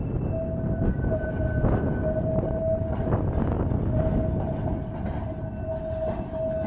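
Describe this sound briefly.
Blackpool heritage tram running.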